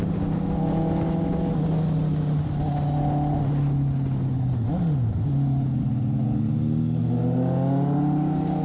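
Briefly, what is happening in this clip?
Honda CB650R's inline-four engine running under way on the road, its revs climbing, breaking off briefly for gear changes, easing and climbing again, with wind rush over the camera.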